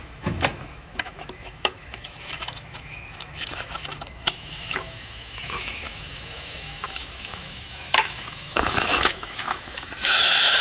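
Scattered clicks and knocks of hand tools and parts being handled in an engine bay. A steady hiss comes in about halfway through, and a loud rush of noise starts near the end.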